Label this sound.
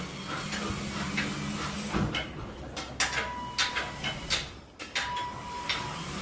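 caravan mover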